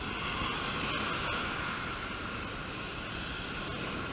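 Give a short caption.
Ocean surf breaking and washing up a sandy beach.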